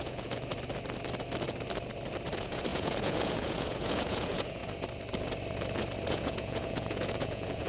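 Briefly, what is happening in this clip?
Motorcycle engine running steadily while riding at road speed, with wind rushing over the microphone.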